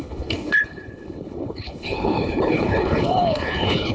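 A metal baseball bat pings sharply as it hits a pitched ball, its ring fading within about a second. About two seconds in, spectators start shouting and cheering.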